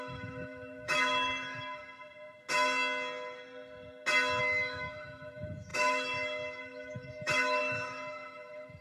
Soundscapes > Other
St Peters Church, Kinver - Distant Tolling Bell
Bells tolling in a village church, England, UK.
church, england